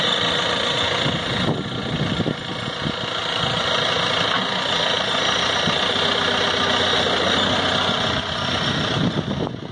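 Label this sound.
jeep engine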